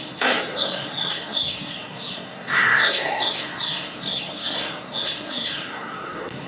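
Birds calling: a small bird repeats a high, falling chirp about three times a second for about six seconds, and a harsher call comes in about two and a half seconds in. A single sharp clink sounds just under half a second in.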